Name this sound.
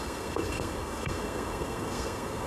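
pot lid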